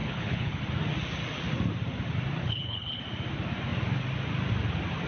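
Heavy rain pouring over a flooded road with a motorcycle engine running at low revs underneath. A short high-pitched tone sounds about two and a half seconds in.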